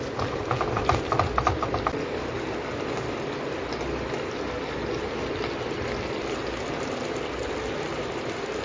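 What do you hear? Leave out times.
A wooden spatula stirring thick tamarind paste in a stainless steel pan, with many short clicks and scrapes against the pan over the sound of the paste cooking.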